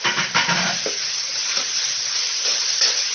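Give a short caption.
Tomato sizzling as it fries in hot oil with onions and green chillies in a metal kadhai, stirred with a metal ladle that scrapes and knocks against the pan.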